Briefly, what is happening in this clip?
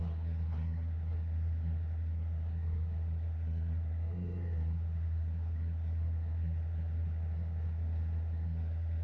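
Case CX50B mini excavator's diesel engine running steadily as the machine swings its boom and moves.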